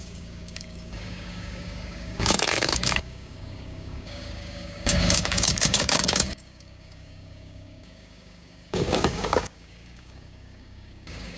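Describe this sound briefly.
A car tyre rolling over and crushing hollow plastic objects (toy capsule balls, plastic baskets), five loud bursts of cracking and crunching. Between the bursts the car's engine runs with a steady low hum.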